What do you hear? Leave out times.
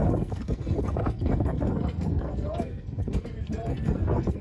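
Indistinct, muffled voices over a heavy low rumble.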